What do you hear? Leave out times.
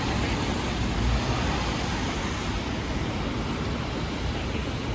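Steady hiss of a wet city street with a low rumble of traffic.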